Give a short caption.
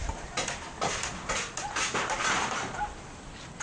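Irregular light taps and knocks from roofing work on corrugated galvanized iron sheets.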